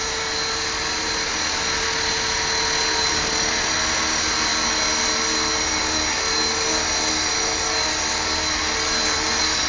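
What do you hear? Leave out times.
Radio-controlled model helicopter hovering low, its motor and rotor giving a steady high whine over the buzz of the spinning blades.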